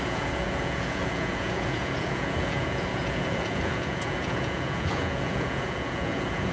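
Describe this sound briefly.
Ride inside a MIA Mover automated people-mover car, a rubber-tyred train running along its guideway.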